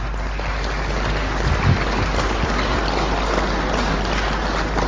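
Audience applauding, a steady patter of many hands clapping that builds over the first couple of seconds and eases off near the end.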